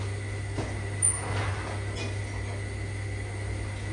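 A few light knocks and clinks of kitchen items being handled on a counter, the loudest about a second and a quarter in, over a steady low hum.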